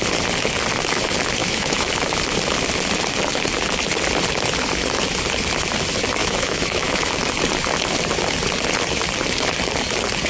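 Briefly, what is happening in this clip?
Steady rain, a dense even patter of drops.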